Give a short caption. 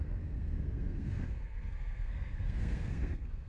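Airflow buffeting a GoPro microphone in paraglider flight: a loud, steady low rumble of wind noise with small surges.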